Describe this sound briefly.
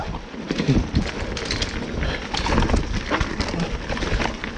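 Mountain bike riding fast down a rough dirt trail: a constant clatter and rattle of the bike over bumps, with tyre noise on the dirt.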